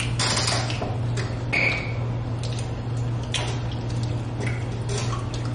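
Scattered small clicks and taps of people eating from takeout containers with plastic utensils, over a steady low hum.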